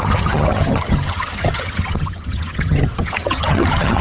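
Canoe paddle strokes: blades dipping and pulling through the water with splashes and drips, and a few low knocks, the loudest near the end.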